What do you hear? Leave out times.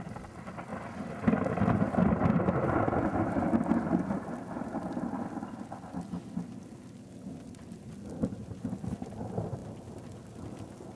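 Thunder from a close lightning strike.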